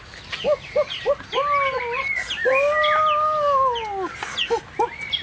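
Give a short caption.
Birds calling over one another: many short, high, falling chirps mixed with lower, drawn-out calls that rise and fall in pitch.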